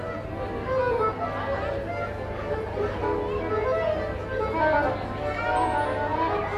Draußen im Museumscafé gesessen. Ein Akkordeon spielt, Stimmen, Geschirr.
Sat outside in the museum café. An accordion plays, voices, dishes.
Cologne, Germany